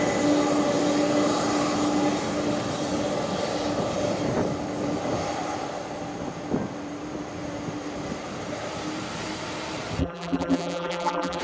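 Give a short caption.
Jet engines of a three-engine McDonnell Douglas MD-11 freighter taxiing at steady power.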